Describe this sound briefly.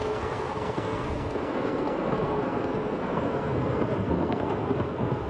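Ride-on miniature train running along its track.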